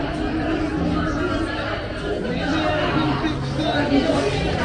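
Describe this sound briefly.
Indistinct chatter of several people talking in a café dining room, with no single voice standing out.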